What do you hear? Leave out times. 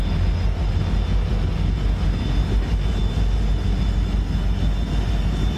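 Norfolk Southern diesel-electric freight locomotives, led by unit 6971, rolling past close by as the train pulls out, their engines giving a loud, steady low rumble.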